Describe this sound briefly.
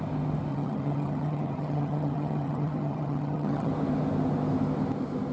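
Diesel train engine humming steadily, a low even drone that holds the same pitch throughout.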